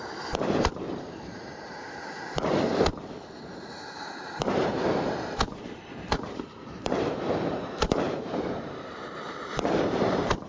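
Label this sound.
fireworks cake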